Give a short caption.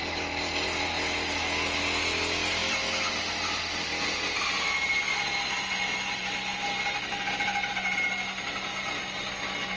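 Petrol brush cutter's small engine running with its toothed metal blade spinning.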